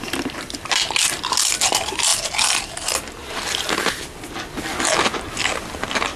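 A person biting into and chewing a tortilla chip with guacamole: a run of loud, sharp crunches about one to three seconds in, then softer, sparser chewing crunches.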